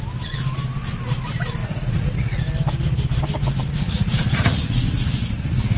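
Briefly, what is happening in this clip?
Outdoor yard ambience: small birds chirping now and then over a steady low hum, with a few stretches of scratchy rustling.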